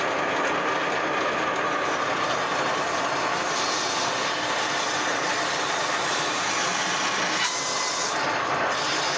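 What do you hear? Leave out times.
A homemade table saw, its circular blade rising through a pallet-board table top, runs steadily while pallet slats are fed across the blade and cut to length, giving a loud, continuous whir mixed with the rasp of the blade in the wood.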